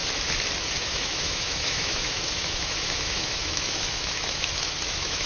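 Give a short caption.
Steady rain falling on the forest canopy and leaf litter, with many individual drops ticking.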